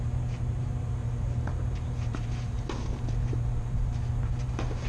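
A few sharp, separate knocks of a tennis ball on racket and court, the loudest about two and a half seconds in, over a steady low background hum.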